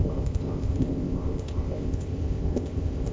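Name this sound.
clicking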